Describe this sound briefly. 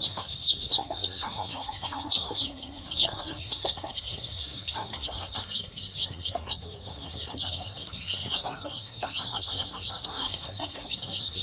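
A brood of one-week-old chicks peeping continuously, many high-pitched peeps overlapping.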